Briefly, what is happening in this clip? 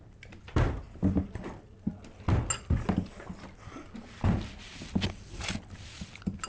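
Repeated irregular thunks of a half-filled plastic water bottle being flipped and landing on a tabletop, mixed with clinks of a fork against a glass bowl.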